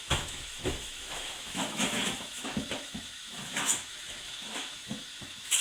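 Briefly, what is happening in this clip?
Trowel scraping and knocking as thick mortar is buttered onto the sides of a glass block, a run of irregular scrapes and taps with a few sharper hissing scrapes.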